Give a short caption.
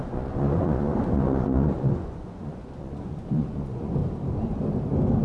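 A roll of thunder.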